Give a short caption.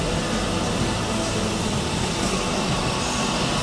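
Electric motor and propeller of an indoor F3P aerobatic model airplane running continuously: a steady whine made of several tones that waver a little in pitch as the throttle changes.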